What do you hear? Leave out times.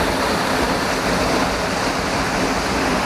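Waterfall: a steady rush of falling water pouring into its pool.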